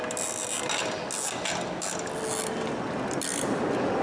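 Hand tools working on the engine's timing-belt drive: a series of about six short metallic clicking, ratchet-like bursts.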